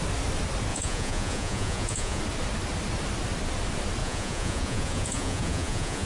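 Three sharp computer mouse clicks, about a second in, two seconds in and past five seconds, over a steady low background hum.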